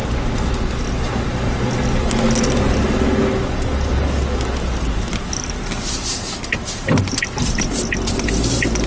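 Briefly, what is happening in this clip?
Suzuki Jimny Sierra driving along a road, a steady low engine and road rumble.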